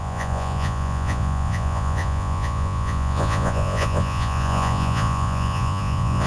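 A fire engine's motor running steadily as a low rumble, with faint regular ticks about two or three a second. A wavering high tone comes in about halfway through, and a short loud rushing noise, the loudest sound, hits near the end.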